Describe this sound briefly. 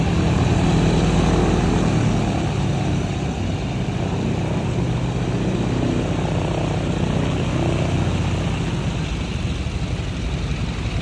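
Boeing Stearman biplane's radial engine running at low power as it taxis, the propeller beating steadily.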